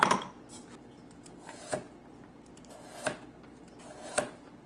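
Chef's knife slicing a carrot into thin rounds on a cutting board: three separate cuts, each a short crisp crunch and tap, about one every second and a half. Just before them comes a brief clatter, the loudest sound here, from handling the plastic food processor.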